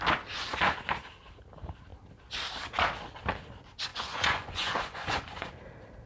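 Paper pages of a hardcover book being turned and handled: a run of papery swishes and rustles, with a short pause about one and a half seconds in.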